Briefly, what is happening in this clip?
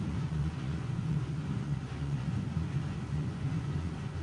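Steady low machine hum running evenly.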